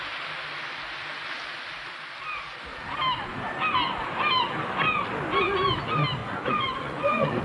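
A steady rushing hiss, then from about two and a half seconds in many short, harsh gull calls in quick succession, several a second, over outdoor background noise.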